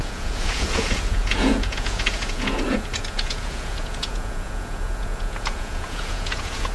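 Scattered plastic clicks and rustling of a small handheld video camera being handled and set up on a shelf.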